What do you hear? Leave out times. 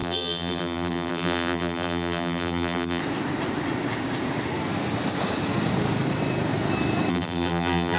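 Steady street traffic noise with several short car-horn toots, mixed with the continuous sizzle of chips deep-frying in hot oil.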